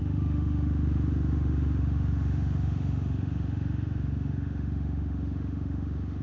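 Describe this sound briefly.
Motor vehicle engine running steadily with a low hum.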